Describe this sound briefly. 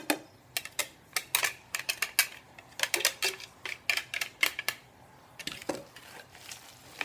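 A hard plastic container knocked quickly and repeatedly against a plastic microwave pressure-cooker pot to shake out shredded chicken.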